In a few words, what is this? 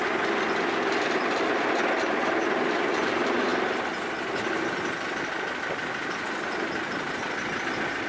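boat engine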